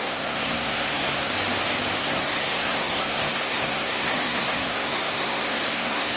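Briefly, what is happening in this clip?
Waterfall rushing steadily as a wide curtain of water pours over a rock ledge into the pool below; a constant, even roar with no change in level.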